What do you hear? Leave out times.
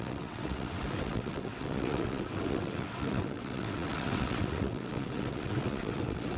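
Ford 8730 tractor's six-cylinder turbo diesel engine working steadily under load as it pulls a reversible plough through the ground, with wind buffeting the microphone.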